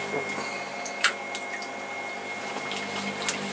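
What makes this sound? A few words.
potter's wheel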